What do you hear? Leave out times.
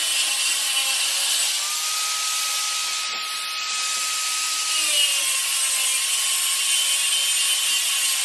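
Angle grinder with a cut-off disc cutting through a steel tractor exhaust pipe and its heat shield: a continuous whine with a gritty hiss.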